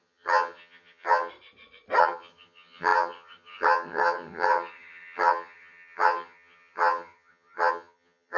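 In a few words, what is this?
dog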